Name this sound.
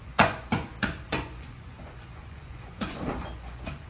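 kitchen knocks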